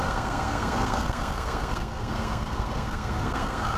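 Motorcycle underway at road speed: a steady engine note under constant wind rush on the rider's microphone, with no change in throttle.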